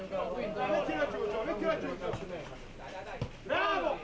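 Several voices talking and calling out over one another, with no single clear speaker.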